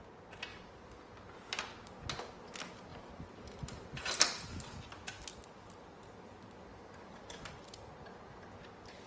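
Scattered clicks, knocks and light rattles of cables and plugs being handled and connected at an AV receiver, irregular, with the loudest knock about four seconds in.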